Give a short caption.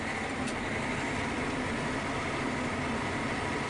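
Steady running noise of a John Deere tractor and combine in corn harvest, heard from inside the tractor cab, with steady whining tones over an engine rumble.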